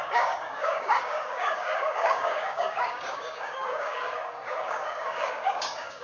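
Many dogs in shelter kennels barking and yipping at once, a continuous din of overlapping calls.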